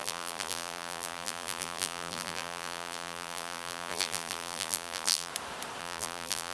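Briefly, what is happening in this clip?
Wood campfire crackling with many sharp pops over the steady rush of river water.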